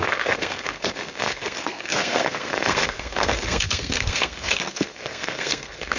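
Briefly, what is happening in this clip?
Crunching and rustling as people move about on packed, icy snow and handle ski gear: a quick, irregular run of crackles and crunches.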